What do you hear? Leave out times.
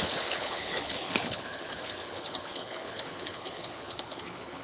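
Garden-scale model train running on brass track.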